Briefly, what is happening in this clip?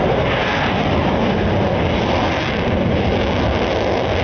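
Steady jet engine noise from F-16 Fighting Falcon fighters taxiing and rolling down the runway on takeoff.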